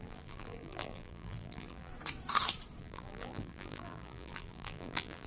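A person chewing mouthfuls of rice and curry eaten by hand, with short sharp mouth clicks and bites scattered through. The loudest click comes a little past two seconds in.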